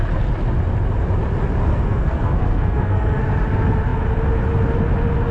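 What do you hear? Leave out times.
Electric bike motor whining, its pitch following the bike's speed.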